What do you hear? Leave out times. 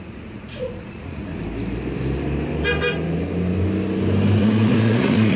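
Cummins ISL diesel engine of an Orion VII transit bus pulling away and accelerating.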